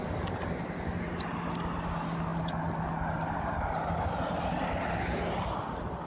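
Road traffic passing close by: tyre and engine noise of passing cars swells to a peak about three and a half to four and a half seconds in, then eases off, over a steady low engine hum.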